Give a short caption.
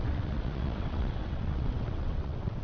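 Wind rushing over a roof-mounted action camera's microphone on a moving car, with a steady low rumble of the car and its tyres on the road beneath.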